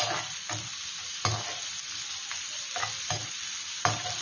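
Chopped onions, green chillies and curry leaves sizzling in hot oil in a kadai. A spatula scrapes and stirs them against the pan in repeated strokes, about one every half second to second. The onions are being sautéed until they soften.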